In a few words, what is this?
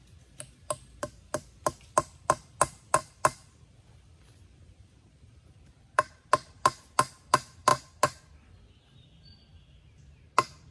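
hammer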